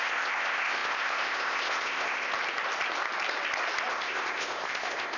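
A roomful of people applauding, dense clapping that dies away near the end.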